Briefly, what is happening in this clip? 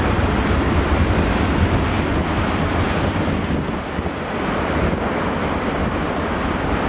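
Storm surf breaking and churning over rocks, a steady wash of noise, with strong wind buffeting the microphone.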